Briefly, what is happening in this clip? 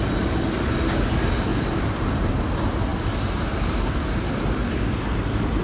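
Road traffic from cars and trucks on the adjacent road: steady engine and tyre noise.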